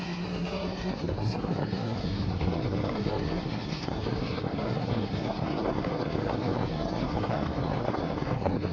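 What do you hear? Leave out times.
Engine of a small wooden passenger boat running steadily while under way: a constant, even drone with a rushing hiss over it.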